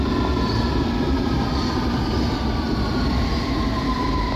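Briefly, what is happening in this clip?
London Underground S Stock (Bombardier Movia) train pulling in, its traction motor whine gliding steadily down in pitch as it slows, over a loud, steady rumble from the train.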